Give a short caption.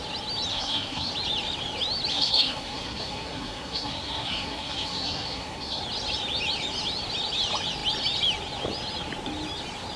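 A flock of white-faced whistling ducks calling continuously: many overlapping high, thin whistles that swell and ease in waves.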